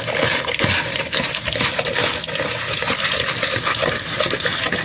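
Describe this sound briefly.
A dog eating soft, wet food from a plastic tub: rapid smacking and licking, with many small irregular clicks.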